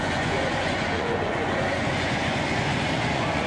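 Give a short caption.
Class 47 diesel locomotive's Sulzer twelve-cylinder engine working under power as it hauls a train of coaches away from the platform, a steady heavy diesel running note over rail noise.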